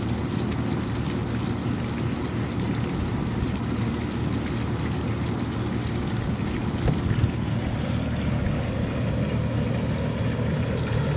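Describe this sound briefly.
Small pond fountain with a clear bell-shaped head running steadily, water splashing and trickling back into a koi pond, with a low steady hum underneath.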